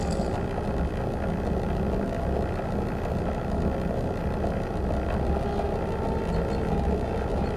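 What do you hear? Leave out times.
Steady, low rumbling noise drone from a live electroacoustic improvisation with trumpet, sonified body signals and sound objects.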